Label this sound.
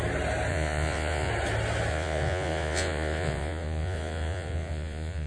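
skid steer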